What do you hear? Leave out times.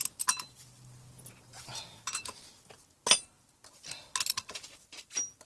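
Metallic clicks and clinks of a socket ratchet and sprocket nuts as a new rear sprocket is bolted to a motorcycle's rear wheel hub.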